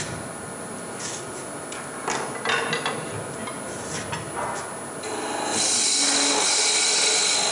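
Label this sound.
wood lathe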